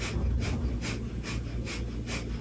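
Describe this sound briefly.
Breath of fire, the Kundalini yoga breath.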